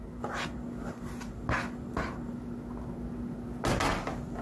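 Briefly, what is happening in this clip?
Kitchen prep sounds: dishes and utensils clinking and knocking now and then.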